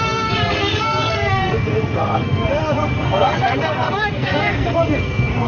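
A plastic stadium horn blown in one long, slightly wavering note that stops about one and a half seconds in, followed by a crowd of men shouting and talking over a steady low rumble.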